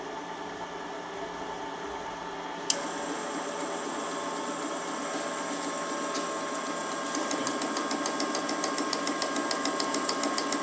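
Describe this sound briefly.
Tripet MUS 100 internal grinding machine running.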